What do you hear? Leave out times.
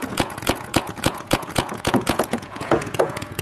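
Paintball markers firing.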